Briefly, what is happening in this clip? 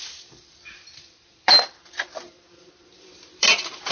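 Metal pots, dishes and utensils clinking and scraping as they are handled.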